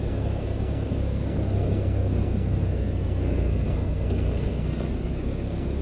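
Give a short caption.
2011 Polaris Sportsman 850 Touring ATV's engine running steadily under way, with tyre and road noise from a dirt track.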